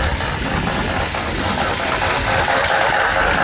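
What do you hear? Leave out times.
Battery-powered Tomy toy locomotive's small motor and plastic gears running steadily with a fast rattling whir as it circles plastic track.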